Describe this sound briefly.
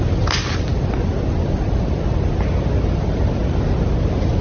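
Steady high-pitched chorus of night insects such as crickets over a low background rumble.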